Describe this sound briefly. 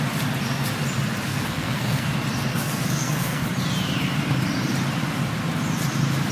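Outdoor ambience: a steady low hum under a light hiss.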